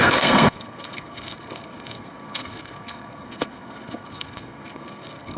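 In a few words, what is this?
tape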